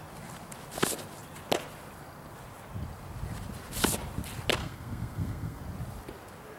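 Softball pitch smacking into the catcher's mitt about halfway through, a sharp pop. Several other sharp claps of ball and glove come before and just after it.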